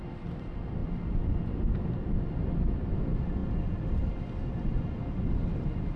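Wind buffeting the microphone: a low, uneven rumble that rises and falls in gusts.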